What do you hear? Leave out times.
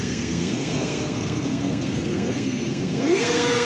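Many motorcycle engines revving up and down at once, overlapping.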